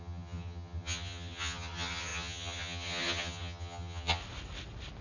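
Paper pages of a softcover book rustling as they are turned by hand, starting about half a second in and trailing off, with one sharp click a little later.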